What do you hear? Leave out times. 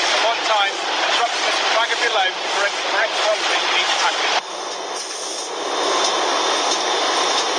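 Steady, loud din of a crisp-packing line: a bagging machine filling and sealing packets and the conveyor carrying them.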